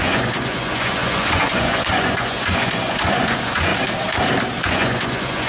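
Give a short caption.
Shay geared steam locomotive working, its exhaust beating in a quick run of chuffs.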